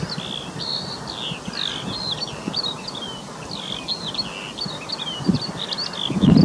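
Skylark singing, a continuous rapid stream of high chirps and trills. Near the end, gusts of wind buffet the microphone with a low rumble.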